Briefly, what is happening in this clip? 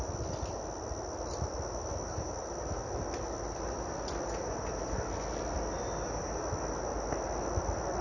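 Insects singing with one unbroken high-pitched trill, over a faint low rumble that slowly grows louder.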